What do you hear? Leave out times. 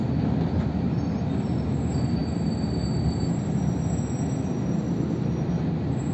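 Inside a moving city bus: a steady low rumble of engine and road.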